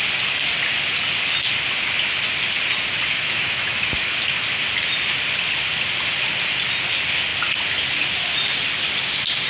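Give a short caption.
Steady rain falling on wet concrete and puddles: a constant hiss with scattered sharp drop impacts, a few of them louder and close by.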